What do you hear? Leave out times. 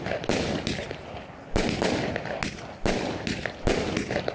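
A consumer firework battery (cake) firing: about twenty sharp bangs of launches and aerial bursts in quick, irregular succession, each trailing off briefly.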